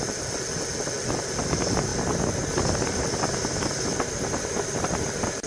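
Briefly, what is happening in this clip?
Wind rumbling over a bike-mounted camera's microphone on a fast road-bike descent at about 40 km/h, mixed with steady tyre and road noise and small irregular rattles and clicks from the bike. A faint steady high whine sits over it throughout.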